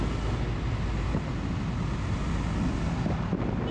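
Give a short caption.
Heavy diesel trucks driving along a highway close by, with engine and tyre noise and wind buffeting the microphone.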